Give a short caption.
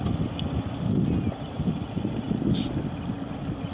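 Wind buffeting the microphone: a low, gusting rumble that rises and falls.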